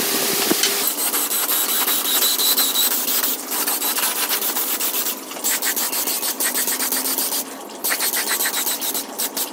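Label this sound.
spray gun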